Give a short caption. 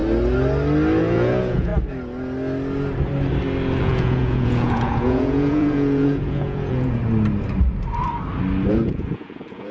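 BMW E46 M3's inline-six, running without a muffler, driven hard from inside the cabin.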